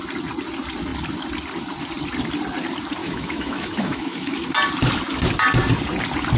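Brown stew pork boiling hard in a pot: a steady bubbling of the sauce, with a few sharper, louder knocks and pops from about four and a half seconds in.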